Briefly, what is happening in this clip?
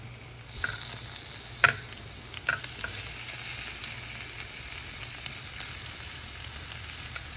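Thin slices of fatty beef sizzling in a little oil in an iron pan as they are laid in, with scattered crackles.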